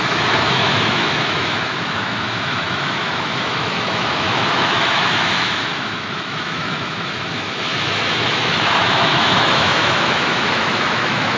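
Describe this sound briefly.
Sea waves washing onto the shore.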